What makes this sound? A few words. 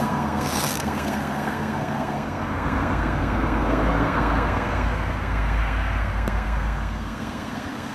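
fly line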